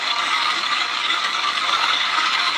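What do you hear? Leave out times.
Motorcycle riding at steady road speed: an even rush of wind and road noise over the bike-mounted camera, with the engine running underneath.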